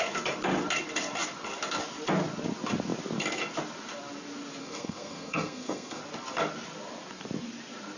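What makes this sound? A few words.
clatter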